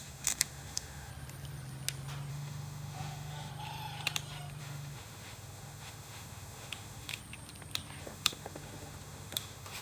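A kitten crunching dry cat kibble: irregular sharp crunches and clicks as it chews, over a steady low hum.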